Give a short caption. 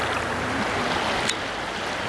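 Wind buffeting the microphone in irregular gusts over a steady outdoor hiss.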